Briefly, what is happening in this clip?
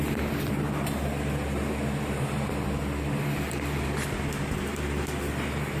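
A steady low hum with a few even low tones in it, broken by scattered light clicks and knocks.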